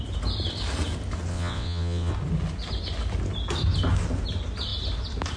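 Indian ringneck parrot giving a run of soft, short high chirps while eating, with a few sharp clicks of its beak on the food.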